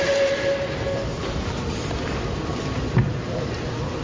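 A wooden board cracks under a karate strike. A steady held tone of about a second follows. A second, heavier thump comes about three seconds in, over the constant murmur of an arena crowd.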